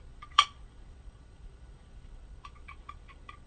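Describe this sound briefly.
Light metallic ticks from a bicycle fork's aluminium damper rod being handled and worked at its tip.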